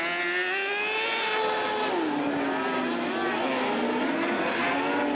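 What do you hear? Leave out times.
Several carcross buggies' high-revving motorcycle engines racing on a dirt circuit. Their pitch rises and falls through gear changes and throttle lifts, and the engines overlap.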